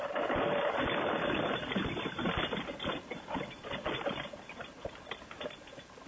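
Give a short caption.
A Fly-Pod paramotor trike with its engine dead touches down on grass a moment in, and its wheels and frame rattle and crackle through the grass as it rolls out.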